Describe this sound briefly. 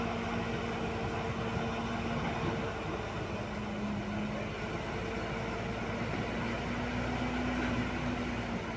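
Heavy diesel engine running steadily.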